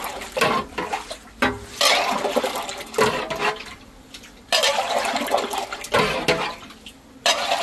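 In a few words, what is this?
pouring liquid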